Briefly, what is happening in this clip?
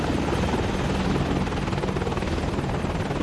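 AH-64 Apache attack helicopters running on the ground: a steady drone of main rotor and twin turboshaft engines.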